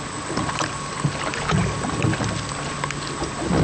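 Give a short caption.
Water lapping and slapping against the hull of a rigid inflatable boat lying almost still, with scattered small knocks and clunks and a faint steady low hum underneath.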